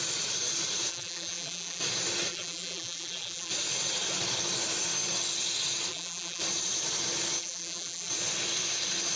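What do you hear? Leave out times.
Helicopter's turbine engine running at ground idle on the pad with the rotor turning: a steady whine and loud hiss over a constant hum, unchanging in pitch and level.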